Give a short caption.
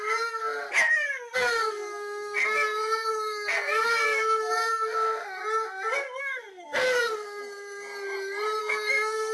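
Siberian husky howling in long drawn-out howls that waver in pitch.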